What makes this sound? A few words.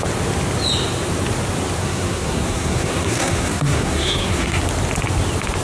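ambience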